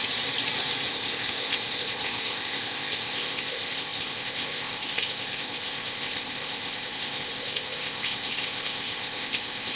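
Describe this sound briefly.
Maytag Centennial top-load washer filling its tub: a steady rush of water from the fill inlet, with a few faint ticks.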